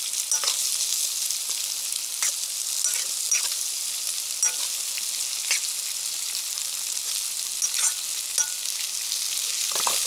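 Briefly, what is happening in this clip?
Food sizzling in a frying pan, with a utensil clicking and scraping against the pan as it is stirred.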